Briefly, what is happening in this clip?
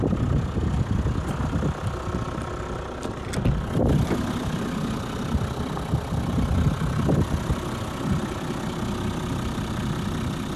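Toyota Coaster bus's 1HD-FTE 4.2-litre inline-six turbodiesel idling steadily, with a few sharp knocks over it.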